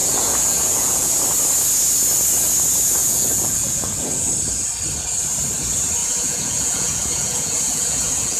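The Wood-Mizer LT-15 sawmill's petrol Kohler Pro-15 engine running steadily under a constant high-pitched hiss, while the cant is turned by hand on the mill bed.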